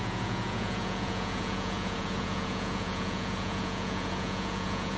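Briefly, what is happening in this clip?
A machine running steadily, a continuous drone made of several held tones.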